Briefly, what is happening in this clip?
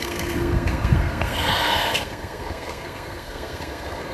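Handling noise from a carburetor being turned over in the hand.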